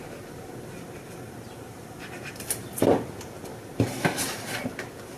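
Handling of cardstock on a craft mat: a few light clicks and one loud knock a little past halfway as a liquid glue bottle is set down, then paper rustling and sliding as card pieces are picked up and laid in place.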